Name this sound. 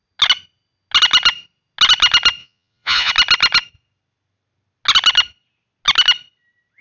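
woodpecker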